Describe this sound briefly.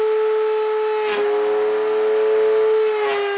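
Electric router running at full speed with a steady high whine.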